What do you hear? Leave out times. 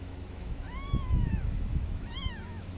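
Newborn kittens mewing: about a dozen short, high cries that rise and fall in pitch, some overlapping.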